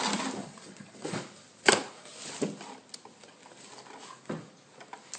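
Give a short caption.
Rustling and handling noises as a ventriloquist dummy is lifted out of its packaging and its cloth jacket is straightened.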